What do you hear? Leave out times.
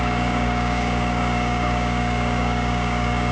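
Room tone made up of a steady electrical hum and an even hiss, unchanging throughout, with no other distinct sound.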